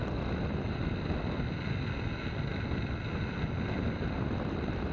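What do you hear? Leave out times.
A radio-controlled model airplane's motor and propeller running steadily in flight, recorded from the onboard camera. A constant high whine sits over the rush of the propeller and the airflow.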